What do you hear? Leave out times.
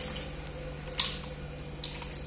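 Scattered soft clicks and scrapes of a clay pot, a steel ladle and a ceramic bowl as thick mashed greens are tipped and scraped from the pot into the bowl.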